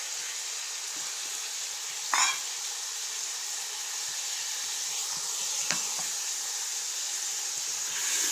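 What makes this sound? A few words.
frying chicken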